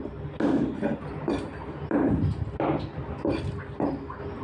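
Butcher's cleaver chopping chicken on a chopping block: about six sharp strikes, roughly every half second to second.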